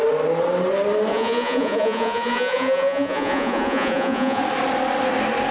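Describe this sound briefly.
Formula One racing car engine running.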